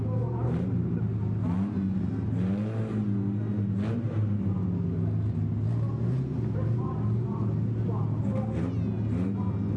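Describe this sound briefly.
Several banger-racing cars' engines running and revving, the pitch rising and falling as drivers blip the throttle.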